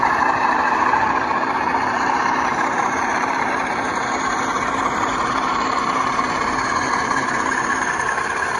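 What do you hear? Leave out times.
The DCC sound decoder in an OO gauge model of a Rail Operations Group diesel locomotive playing a diesel engine running sound through the model's small speaker as it hauls coaches along the track.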